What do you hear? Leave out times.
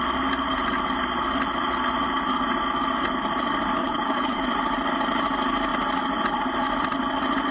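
ATV engine running at a steady, low-speed pace on a rough dirt trail, loud and even with hardly any change in pitch.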